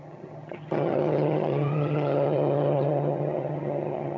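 A motor vehicle engine running with a steady low hum, coming in abruptly about half a second in.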